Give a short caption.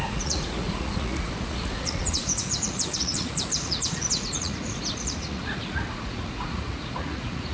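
A bird calls a quick run of a dozen or so short, high chirps that step down in pitch, over a low outdoor rumble.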